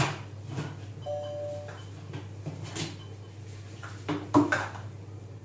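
The plastic lid of a Monsieur Cuisine Connect food processor's stainless steel mixing bowl being unlocked and lifted off, with a series of clicks and knocks, the loudest about four seconds in. A short steady tone sounds about a second in.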